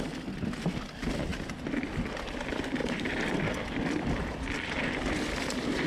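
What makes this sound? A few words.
waterfall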